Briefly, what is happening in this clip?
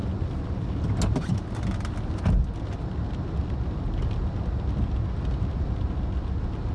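Car driving slowly through floodwater, heard from inside the cabin: a steady low rumble of engine, tyres and water.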